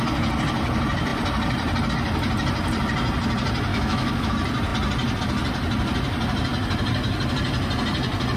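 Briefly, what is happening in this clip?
Slow-speed marine diesel engine of an inland cargo ship running steadily under way, a low, even sound with no change in speed.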